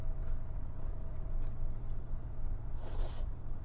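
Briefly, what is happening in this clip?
Close-up eating sounds from a mukbang of crunchy spiralized cucumber salad.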